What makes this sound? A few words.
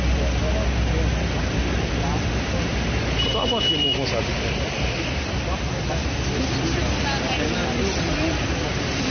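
vehicle engine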